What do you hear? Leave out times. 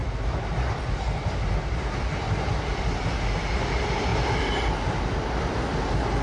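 Tsukuba Express TX-3000 series electric train pulling in and braking to a stop: wheels rumbling on the rails, and a whine from the traction motors that falls in pitch as the train slows, with a steady high squeal over it. After the train stops, a quieter steady hum remains.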